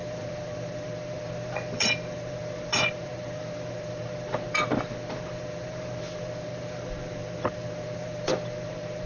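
A handful of sharp kitchen clinks of cookware, about six at irregular intervals, over a steady electrical hum.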